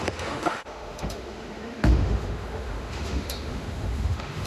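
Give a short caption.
Freestyle scooter wheels rolling on concrete.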